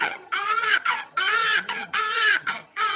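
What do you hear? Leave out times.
A 17-day-old infant crying hard.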